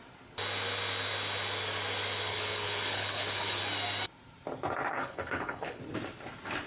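Cordless drill with a step drill bit running steadily for nearly four seconds as it bores through the plastic wall of an electrical enclosure, stopping abruptly. Then a series of small clicks and rattles as a round metal panel connector is fitted into the new hole.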